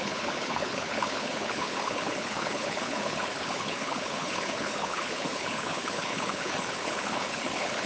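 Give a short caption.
Mountain river flowing: a steady, even rushing of water.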